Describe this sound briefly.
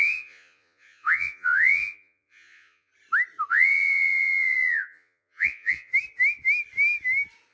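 A person whistling a short tune over and over as a model for parrots to copy.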